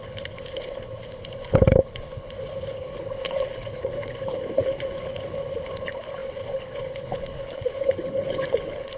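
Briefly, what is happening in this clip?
Underwater sound picked up by a camera over a coral reef.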